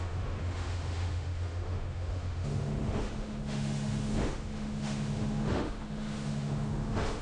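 A motorboat engine runs steadily under way, heard from inside the boat's cabin, its pitch shifting about two and a half seconds in and again near the end. Several short slaps of water against the hull come through.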